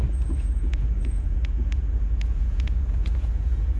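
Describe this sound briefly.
Low, steady rumble of a car driving slowly, heard inside the cabin, with scattered light clicks and rattles.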